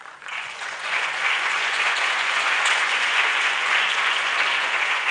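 Audience applauding, the clapping swelling over the first second and starting to die away near the end.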